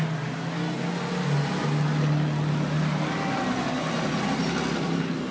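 Vintage open-top racing cars driving slowly past one after another, their engines running with a steady low note.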